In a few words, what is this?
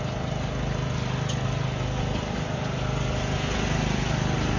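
blower fan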